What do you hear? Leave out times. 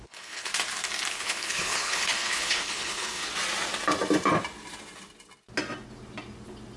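Chicken breast sizzling in a frying pan, with metal tongs clicking against the pan and meat as the pieces are turned.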